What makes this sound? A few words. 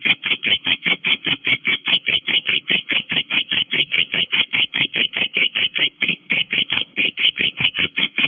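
animal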